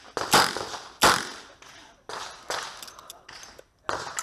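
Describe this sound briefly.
Chiappa Rhino .38 Special revolver firing a string of unevenly spaced shots during a stage run.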